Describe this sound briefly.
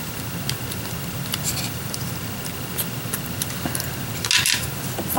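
Small metal clicks and scrapes of a lock being taken apart with a small hand tool.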